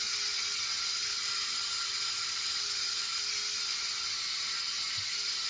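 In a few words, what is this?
angle grinder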